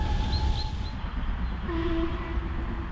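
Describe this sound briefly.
A string of about seven different steam locomotive whistle blasts in quick succession, each at its own pitch, over the rumble of passing trains. The first is long; the others are short toots, and the sound changes abruptly from one to the next.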